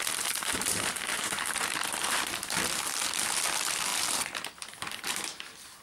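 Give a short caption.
Plastic packaging and bubble wrap crinkling and crackling as a tripod is pulled out of it.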